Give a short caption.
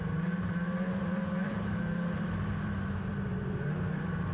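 2000 Ski-Doo Summit 800's two-stroke twin engine running steadily on the trail, its pitch rising and falling a little with the throttle.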